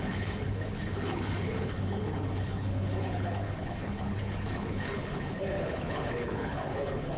Gomi-Sachkhere-Chiatura-Zestaponi, Chiatura, Georgia - Cable car station in Chiatura
The mechanism of one of the many cable cars in this city is heard while people wait for the next car to arrive.
იმერეთი, Georgia / საქართველო, 3 July, 03:00